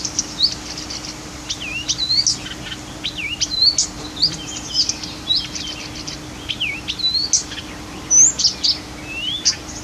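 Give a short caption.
Blyth's reed warbler singing: a long, unbroken run of short, varied notes, some repeated several times. A few low rumbles break in.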